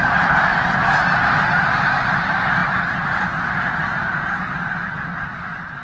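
A dense chorus of snow geese calling from a huge flock in flight: a continuous mass of overlapping honks, fading away toward the end.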